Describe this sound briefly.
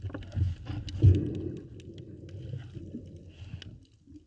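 Muffled underwater noise picked up by a camera held below the surface: a low rumble of water moving and sloshing as the diver swims.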